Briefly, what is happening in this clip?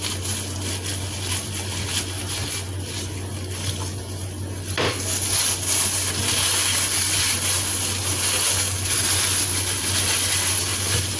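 Knife slicing raw pork on a wooden cutting board, with disposable plastic gloves crinkling and small irregular scrapes and taps, over a low steady hum.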